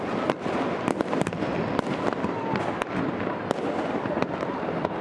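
Fireworks and firecrackers going off all over a city at once. A continuous din of distant bangs is broken by sharp, irregular cracks several times a second.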